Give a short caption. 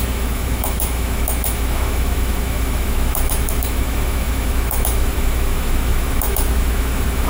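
Computer mouse buttons clicking: about sixteen short, sharp clicks, mostly in quick pairs, over a faint low hum.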